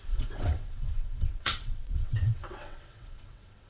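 Low thumps and bumps of someone moving about, with one sharp click a little under two seconds in: a room light switch being turned off.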